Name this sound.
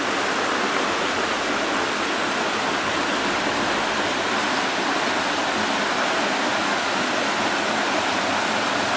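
stream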